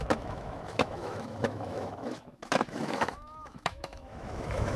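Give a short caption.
Skateboard wheels rolling on rough concrete, with sharp clacks of tail pops, landings and trucks hitting ledges.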